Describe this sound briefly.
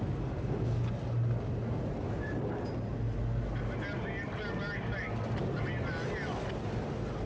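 Freight train of autorack cars rolling past close by: a steady rumble and clatter of wheels on the rails.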